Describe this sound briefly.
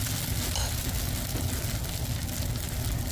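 Dosa batter sizzling on a hot cast-iron dosa tawa as it is poured and spread with a ladle.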